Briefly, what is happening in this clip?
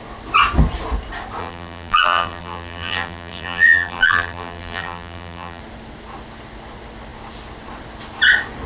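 Two dogs, a mini bullmastiff and a puggle, romping together.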